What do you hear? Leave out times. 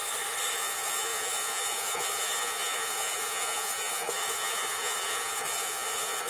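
Sandblast cabinet's blast gun hissing steadily as abrasive strips paint from a metal toy truck part.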